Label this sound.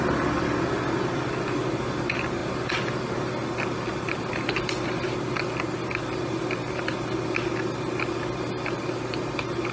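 computer keyboard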